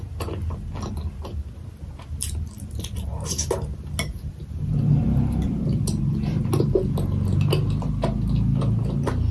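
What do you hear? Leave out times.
Close-miked eating sounds: chewing and slurping of fried noodles, with chopsticks clicking against plates.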